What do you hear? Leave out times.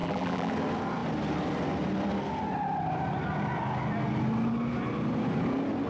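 Heritage F1 stockcars' V8 engines running hard as a pack of cars races through a corner, with engine pitch rising and falling and some tyre squeal.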